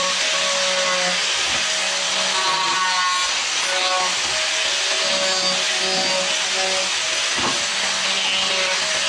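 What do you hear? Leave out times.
Angle grinder running steadily, its abrasive disc grinding and sanding the edges of a wooden cut-out: a constant motor whine under the rasp of wood being worn away.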